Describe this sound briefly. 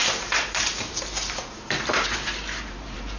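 Large paper sheets rustling and crinkling as they are folded and handled, with a few light knocks and clicks from small items being picked up and put down.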